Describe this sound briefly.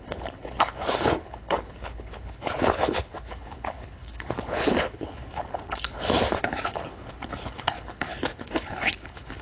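A person slurping and chewing noodles in thick black sauce.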